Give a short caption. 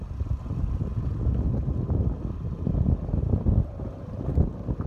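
Wind buffeting the microphone: a loud, gusting low rumble that swells and fades unevenly.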